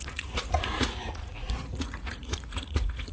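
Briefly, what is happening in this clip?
Close-miked mouth sounds of eating kimchi fried rice with fried egg and cheese: a steady stream of small wet chewing clicks and light crunches.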